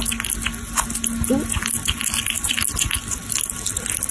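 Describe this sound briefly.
Hedgehog chewing a quail egg, a fast, steady stream of small clicks.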